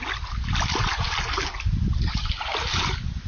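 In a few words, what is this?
water splashing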